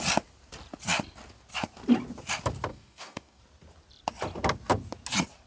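Irregular crunching footsteps on dry sandy ground.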